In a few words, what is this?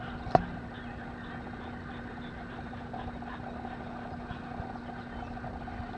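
dog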